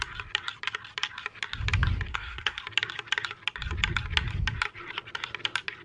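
A spoon stirring hot cocoa in a mug, clinking quickly and irregularly against the sides.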